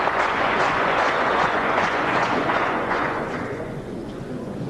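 Spectators applauding a point in a table tennis match, the clapping dying away about three seconds in to a quieter hall background.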